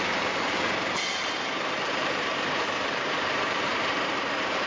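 Forklift engine running steadily.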